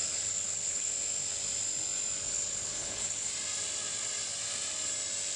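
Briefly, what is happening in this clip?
T-Rex 450 clone electric RC helicopter in flight: a steady high whine from the brushless motor and gears over the whir of the rotor blades. The tone swirls up and down slowly as the helicopter moves about.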